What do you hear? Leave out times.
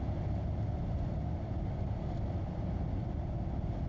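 Piper J-3 Cub's propeller engine running steadily in cruise flight, a constant drone mixed with propeller and wind noise, heard from inside the cockpit.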